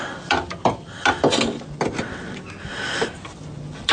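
Ratchet wrench clicking and small metal tool clinks while the hex bolts holding the water pump are undone: a scattered string of sharp clicks, roughly one every half second.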